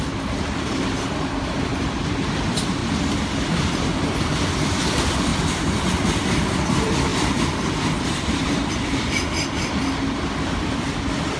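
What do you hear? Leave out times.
Freight train of autorack cars rolling past at steady speed: a continuous rumble of steel wheels on rail with rhythmic clacking over the rail joints.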